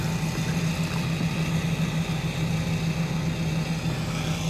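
Truck engine idling: a steady, unchanging low hum.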